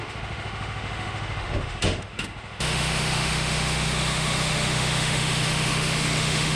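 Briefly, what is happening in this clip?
Woodland Mills portable band sawmill's gas engine running at idle, with a few knocks and clunks.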